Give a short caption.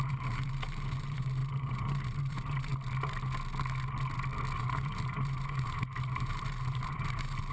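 Steady rushing rumble of a mountain bike riding fast down a gravel and dirt trail, heard from a camera mounted on the bike.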